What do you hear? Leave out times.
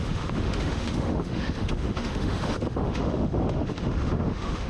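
Wind buffeting the microphone on a Santa Cruz Megatower full-suspension mountain bike descending a bike-park trail, with tyres rolling over dirt and the chain and frame rattling over bumps in quick, uneven knocks.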